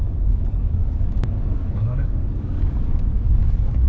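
Low, steady rumble of a car driving, heard from inside the cabin, with a single sharp click about one and a half seconds in.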